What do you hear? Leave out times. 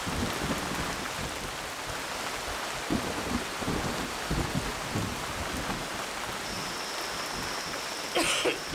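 Thunderstorm: steady heavy rain with thunder rumbling again and again.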